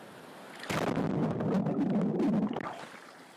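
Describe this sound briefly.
Sea waves breaking and washing over a phone's microphone held at the water's surface.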